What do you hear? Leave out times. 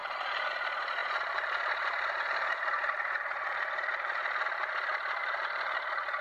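Model Class 25 diesel locomotive's Digitrains sound chip playing its diesel engine sound through the model's small speaker, thin and without bass.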